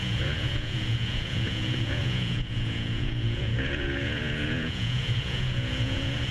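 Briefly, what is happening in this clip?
Off-road racing dirt bike engine at race pace, heard from a helmet-mounted camera, revving up and falling back over and over as the rider works the throttle and gears.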